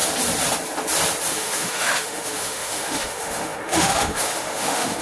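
Plastic bag rustling as it is handled, in several short surges, over a steady mechanical hum.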